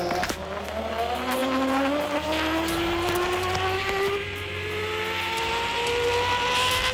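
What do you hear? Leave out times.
Zip line trolley's pulley wheels running along the steel cable. The whine starts suddenly at the launch and rises steadily in pitch as the rider gathers speed, over a low rumble.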